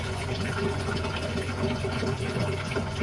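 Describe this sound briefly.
Steady running water in a small garden pond, an unbroken trickling splash with a low steady hum underneath.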